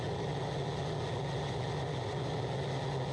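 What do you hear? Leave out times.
Waste oil burner firing steadily with its blower, heating a pan of water at a rolling boil: a constant, even rush with a steady low hum beneath it.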